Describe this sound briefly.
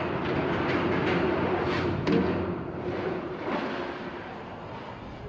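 A large air compressor being moved on a ramp.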